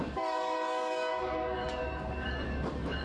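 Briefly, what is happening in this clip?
Union Pacific freight train crossing a road: the diesel locomotive's horn sounds five blasts, long and short, over the crossing signal's steady ringing bell.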